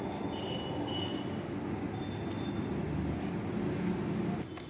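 Road traffic rumble from the street, steady and low, with a few faint high tones in the first half; it eases off near the end.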